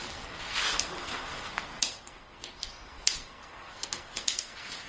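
Tent body hooks being clipped onto the poles of an MSR Stormking dome tent: a few sharp plastic clicks amid rustling of the tent fabric.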